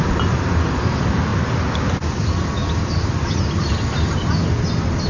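Wind buffeting the microphone as a steady low rumble, with small birds chirping faintly from about halfway through.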